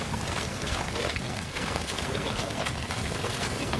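Steady rushing of water along the hull of a sailboat under way, with a constant low rumble of wind on the microphone.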